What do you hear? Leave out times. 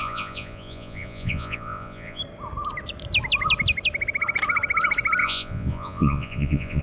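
Several birds calling and singing at once: repeated short chirps, fast trills and quick runs of high notes overlapping one another.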